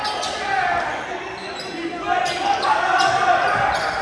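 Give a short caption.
Indoor basketball game sounds in an echoing gym: a crowd of voices talking and calling out, with the ball bouncing on the hardwood floor.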